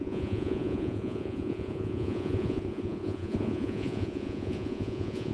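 Steady low mechanical drone, with a few faint light clinks of metal utensils over it.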